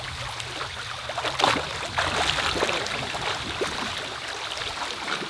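Gentle splashing and lapping of pool water as a swimmer moves through it, with small irregular splashes and a low rumble that fades after a couple of seconds.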